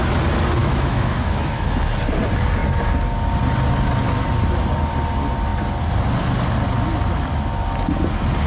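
Off-road 4x4's engine running steadily, with a faint thin whine over it.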